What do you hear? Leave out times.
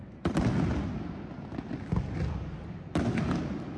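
Fireworks bursting.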